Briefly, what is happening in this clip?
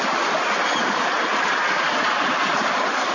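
Steady outdoor rushing ambience beside open water, with a few faint, short high chirps here and there.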